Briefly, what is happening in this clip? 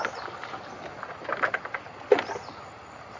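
A bamboo raft being worked and poled on a shallow river: water splashing and sloshing, with a few sharp knocks. Small birds chirp with short, high, falling notes.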